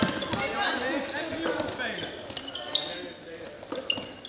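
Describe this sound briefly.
Indoor korfball play in a sports hall: thuds of the ball and players' footfalls on the court, with indistinct shouting voices, all echoing in the hall.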